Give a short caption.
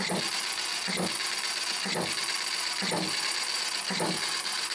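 Retrol HM-01 7cc four-stroke horizontal hit-and-miss model engine running.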